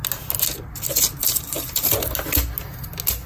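Clear plastic protective film being peeled and crinkled off a sound card's glossy faceplate, crackling in irregular sharp clicks.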